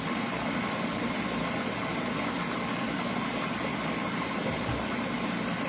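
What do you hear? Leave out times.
Food processor motor running steadily, blending a creamy cashew cheesecake filling.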